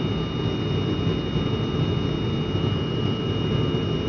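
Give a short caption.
Cabin noise of an ATR twin-turboprop airliner on final approach: a steady drone from the engines and propellers, with two constant high-pitched whines above it.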